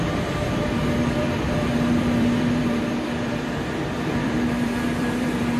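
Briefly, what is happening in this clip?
Electric train in a station: a steady rumble with a low, even hum.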